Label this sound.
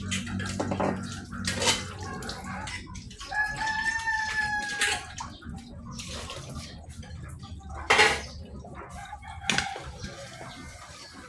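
rooster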